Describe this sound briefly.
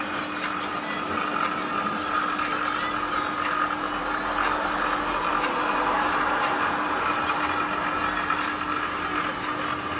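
OO gauge model diesel shunter running with its train on the layout.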